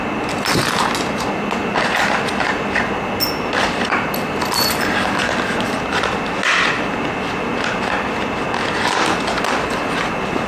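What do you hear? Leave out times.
Scattered clicks, knocks and clinks of small metal hardware and tools being handled while fitting a hand-truck wheel, some with a short metallic ring.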